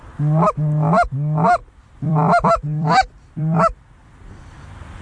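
Canada goose honks and clucks, loud and close, in two quick runs of about eight calls with rising glides, stopping about four seconds in; a low wind hiss is left after them.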